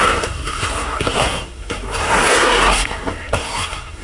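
Cardboard gift box being opened by hand: soft scraping and rustling of the cardboard lid and flaps, once at the start and again for longer about two and a half seconds in.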